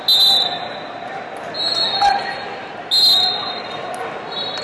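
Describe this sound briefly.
Echoing sports-hall ambience at a wrestling tournament.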